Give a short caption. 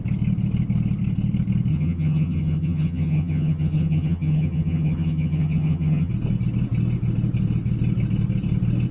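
Jeep Cherokee race truck's engine idling steadily, a low, even running sound with no revving.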